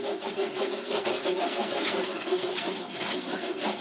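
Steady rubbing and scraping of hand tools working resin into the carbon and Kevlar cloth laid over a kayak hull, with a low hum underneath.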